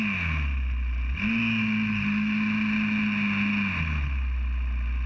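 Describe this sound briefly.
Single-cylinder four-stroke engine of a YCF 125cc pit bike recorded onboard, its note repeatedly dropping and climbing as the rider backs off and opens the throttle through gear changes at low speed.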